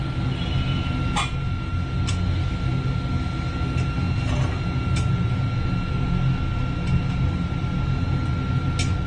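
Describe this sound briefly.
Metal spatula knocking and scraping against an aluminium kadai while stirring a thin yogurt gravy: a dozen or so short sharp clicks spread through. Under them runs a steady low hum with a thin high whine.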